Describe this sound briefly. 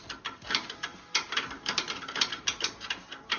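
Small hand tool scraping and picking at packed dirt and rust on the torsion bar mount to free the retaining clip: a quick, irregular run of sharp scratchy clicks and scrapes.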